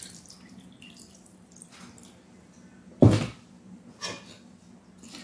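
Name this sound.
pouring water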